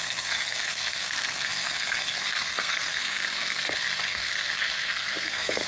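Chopped garlic sizzling steadily in hot oil in a metal wok, being fried until golden. A metal spatula scrapes and knocks against the wok a few times, more often near the end.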